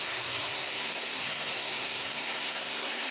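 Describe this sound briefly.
Angle grinder with an abrasive disc grinding the edge of a steel cleaver blade: a steady, loud grinding hiss over the motor's whine. The pitch and tone change abruptly several times.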